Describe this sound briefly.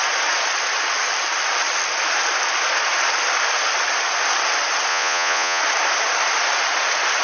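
Steady rush of a headwater stream pouring over boulders in small cascades.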